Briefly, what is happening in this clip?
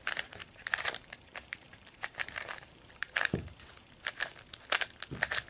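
Plastic Z-Penrose 3x3 puzzle cube being turned by hand: quick, irregular clicks and scraping rasps as its layers are twisted.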